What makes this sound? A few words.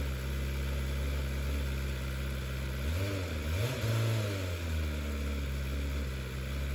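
motorcycle engine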